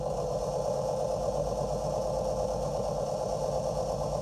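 Small electric motor of an HO-scale model locomotive, running steadily with an even whirring hum while it tries to push four coaches with its tender removed, a load it fails to move any better.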